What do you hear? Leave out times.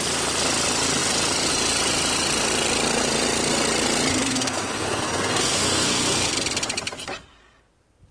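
2008 Wildfire 300 4x4 ATV engine running loudly just after starting, sounding healthy.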